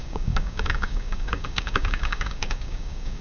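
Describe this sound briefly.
A quick run of keystrokes on a computer keyboard.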